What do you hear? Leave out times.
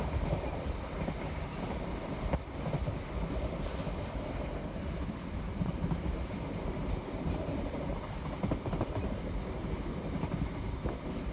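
Running noise heard inside a passenger coach of a diesel High Speed Train (InterCity 125) travelling at speed: a steady low rumble of wheels on rail.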